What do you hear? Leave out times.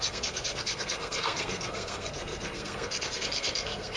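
A hedge shear blade rubbed in quick back-and-forth strokes across a wet whetstone, a rapid, even rasping.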